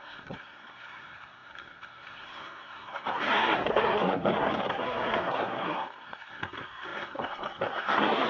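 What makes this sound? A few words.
skis on snow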